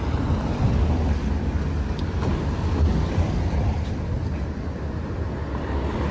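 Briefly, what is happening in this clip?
A car passing on the street.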